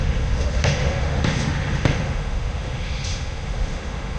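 Basketball bounced on a concrete court: three sharp bounces about half a second apart in the first two seconds, then only faint background.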